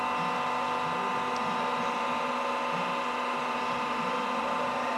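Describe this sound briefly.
Powered raise-lower drive of a Silverson high shear mixer stand running steadily as the mixer arm travels up the column: an even motor hum with several steady tones.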